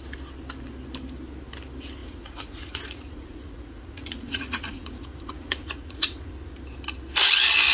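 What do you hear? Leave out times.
Tamiya Mini 4WD Dual Ridge Jr. (VZ chassis) running with its wheels off the ground.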